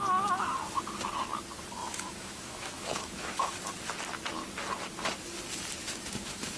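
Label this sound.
dog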